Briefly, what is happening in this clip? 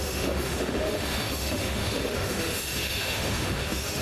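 Loaded coal hopper cars of a freight train rolling past at close range in a steady rumble, with high-pitched steel wheel squeal that comes and goes.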